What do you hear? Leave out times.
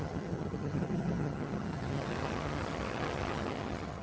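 Ocean surf washing against the shore in a steady rush.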